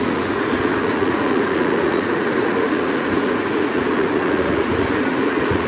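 Sliced onions and tomato frying in a pan, a steady sizzle while they are sautéed.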